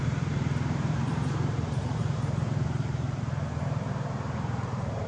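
Engine running steadily: a constant low drone with a fine rapid pulse.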